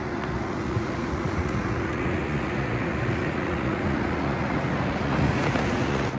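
Steady road traffic noise from passing cars, with a steady hum underneath that stops about four and a half seconds in.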